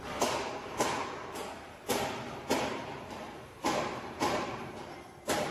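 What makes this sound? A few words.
hammer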